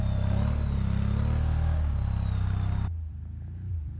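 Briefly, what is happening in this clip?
An off-road ATV engine running under load, its revs rising and falling as the quad works over rough ground.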